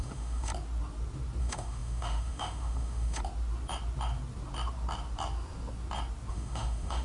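Computer mouse clicking: about fifteen short, sharp clicks at an uneven pace, some in quick pairs, over a low steady hum.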